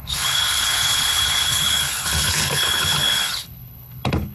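Cordless drill boring a 5/8-inch hole through a PVC pipe fitting, running steadily with a high whine for about three and a half seconds, then stopping. A single sharp knock comes near the end.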